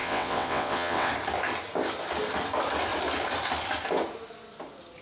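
Metal spatula stirring a cement-based coating slurry of powder and water in a plastic bucket: rapid, irregular scraping and clinking against the bucket as the mix is worked smooth. The stirring eases off near the end.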